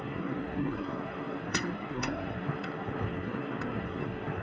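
Metal spoon clinking against a ceramic plate about five times, the sharpest about two seconds in, over a steady low background rumble.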